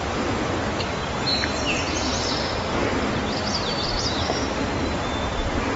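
A songbird singing two short phrases of quick, high, chirping notes, about one and a half seconds in and again near the middle, over faint outdoor hiss.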